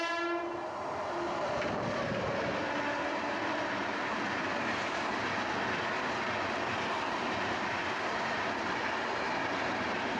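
A train horn sounds for about a second at the start. Then comes the steady loud rush and rattle of an Indian Railways express train's coaches passing close by on the next track, heard from the window of a moving train.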